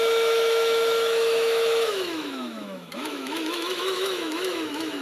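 AFBEST cordless handheld vacuum cleaner's motor running at full power with a steady high whine, then winding down in pitch about one and a half seconds in. A quieter tone follows that wavers up and down about twice a second.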